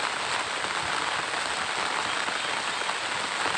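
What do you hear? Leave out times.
Monsoon rain falling steadily, an even hiss of drops.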